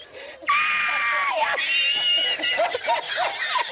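A man laughing uncontrollably: after a brief pause, a long high-pitched squeal of a laugh begins just under a second in, a second, higher squeal follows, and then a run of quick short bursts of laughter.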